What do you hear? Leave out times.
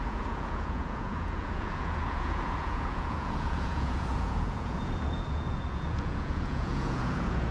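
Road traffic on a city street.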